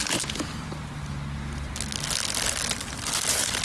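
Taped cardboard box being torn open, with a sharp rip about a third of a second in, then rustling and crinkling as the plastic packing inside is pulled aside.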